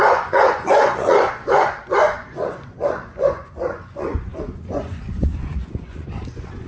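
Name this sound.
dog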